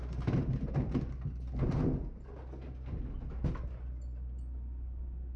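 Demolition noise: wood and masonry creaking, scraping and grinding in several loud bursts during the first two seconds and once more just before four seconds, over a steady low engine drone.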